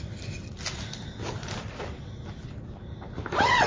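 Clear plastic zippered project bag being handled, with light rustling and a few soft clicks, then a short rising-and-falling squeak near the end.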